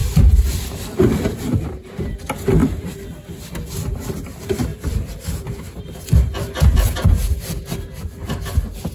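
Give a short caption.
Gloved hands pressing, patting and rubbing a glued carpet panel down onto a car's rear wheel well: irregular soft thumps and rustling of carpet.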